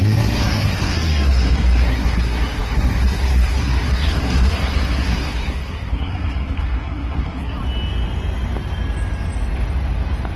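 Road traffic: vehicle engines and tyres passing with a low rumble, louder in the first half and falling away about six seconds in.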